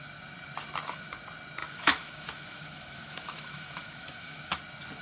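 A few scattered light clicks and taps from handling a Fisher-Price Apptivity hard plastic phone case, the sharpest about one and a half seconds in, over a faint steady hum.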